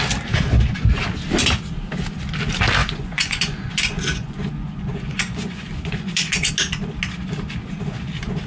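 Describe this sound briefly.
Metal hand tools and sockets clinking and tapping against metal during motorcycle engine work. Scattered sharp clicks.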